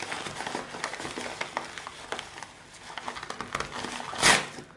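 Paper bubble mailer crinkling and rustling under the hands as it is handled and smoothed, in a run of small irregular crackles, with a louder crinkle about four and a half seconds in.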